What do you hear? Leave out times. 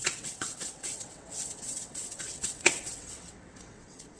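Hand-operated metal flour sifter being worked, making a fast, steady run of clicks as flour is sifted through its mesh.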